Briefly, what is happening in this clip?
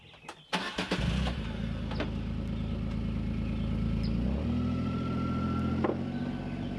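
A crate of meat-bird chicks peeping busily, with a few sharp knocks as the plastic crates are handled.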